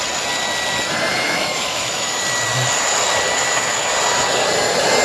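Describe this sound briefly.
Dibea D008Pro cordless handheld vacuum cleaner running steadily in boost (max) mode, its crevice nozzle sucking at a rug: a loud rush of air with a steady high whine from the brushless motor.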